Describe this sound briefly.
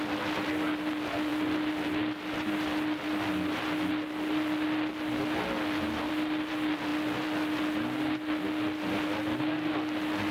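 Shortwave AM reception on a Tecsun PL-310ET portable radio: loud, steady static hiss with a constant low tone, and a weak broadcast signal barely above the noise.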